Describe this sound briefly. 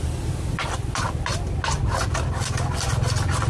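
Electric hand planer shaving a wide glued-up wooden panel, its motor pitch sagging and recovering as the blades bite into the wood.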